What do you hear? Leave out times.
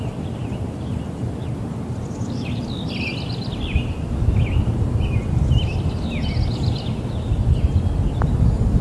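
Songbirds chirping and singing in short repeated phrases over a low rumble of wind on the microphone.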